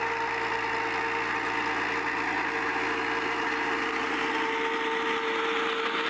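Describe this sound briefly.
NH Dabang 85 tractor's diesel engine running steadily under load while it pulls a disc harrow through ploughed soil, with a strong steady hum over the engine noise.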